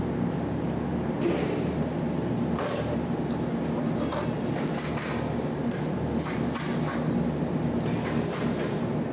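Steady factory machinery din with a low hum, and from about two and a half seconds in, irregular sharp metal clanks and knocks as steel bars are handled on a welding jig.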